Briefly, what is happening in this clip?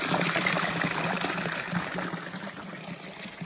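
Spring water pouring from a spout into a stone trough, splashing steadily into the pool.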